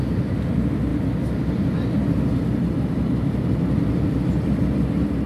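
Steady low rumble of a car ferry's engines as the ferry pulls away from the landing and turns.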